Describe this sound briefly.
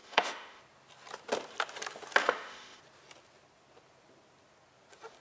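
Plastic packaging bag crinkling and crackling as gloved hands handle and turn it over.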